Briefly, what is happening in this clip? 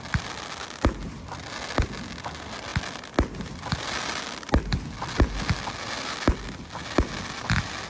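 Hardcore Pyro 'Stronzo' 500-gram consumer fireworks cake firing its shots in steady succession.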